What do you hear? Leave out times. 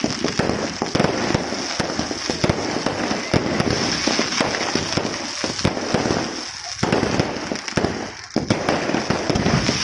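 Fireworks display going off continuously: a dense barrage of bangs and crackling from aerial shells and fountains over a steady high hiss, with only brief lulls.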